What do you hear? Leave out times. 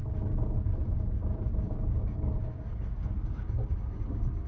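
Boat engine idling, a steady low rumble.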